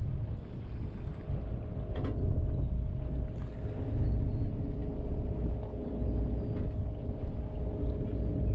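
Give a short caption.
Sportfishing boat's engine running steadily with a low, even hum.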